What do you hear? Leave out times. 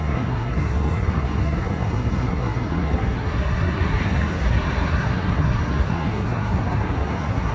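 Steady, even rumble of a distant jet airliner's engines as it climbs away after takeoff.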